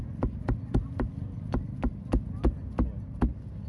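Cleaver chopping crispy roast pork on a large iron pan: a steady series of sharp chops, about three a second, the blade striking through the meat onto the metal, over a low steady background hum.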